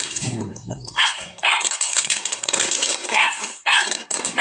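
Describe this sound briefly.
Belgian Malinois puppies barking.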